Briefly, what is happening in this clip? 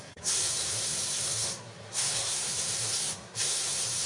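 Air-powered spray gun with a siphon cup spraying glaze onto a pot.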